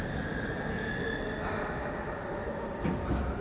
sunday night, Cologne main station, singing escalator, people going down to the subway
Cologne, Germany